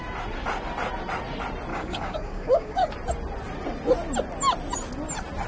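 Several dogs whimpering and yipping in short, high whines scattered throughout, with a couple of louder yelps about two and a half and three and a half seconds in.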